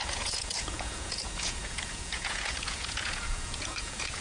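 Scattered light clicks and crackles of hands handling a strip of thick, sticky rubbery Flex Tape and a pair of scissors, the tape catching and peeling off the fingers.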